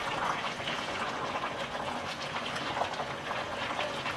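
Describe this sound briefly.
A pot of young jackfruit and chicken bubbling as it simmers in stock. A wooden spatula stirs it, making scattered light scrapes and knocks against the pot.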